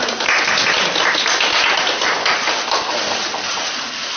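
Hand clapping from a group of people, a quick dense patter of claps that is loudest in the first three seconds and then tapers off.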